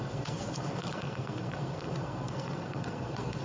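Adhesive tape being pried and peeled off a TV's metal panel frame and T-con board, giving small irregular crackling clicks over a steady low hum.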